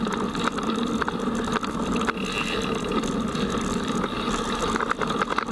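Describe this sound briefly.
Mountain bike riding fast over a dirt forest trail, heard through a camera mounted on the bike: a steady rumble of tyre and trail noise with the bike and mount shaking, with a few short high tones along the way.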